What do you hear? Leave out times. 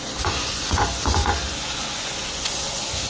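Mutton snapper fillets and sliced onions and peppers sizzling steadily in a hot frying pan.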